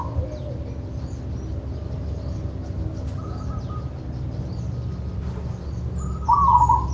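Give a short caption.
Zebra dove (perkutut) cooing.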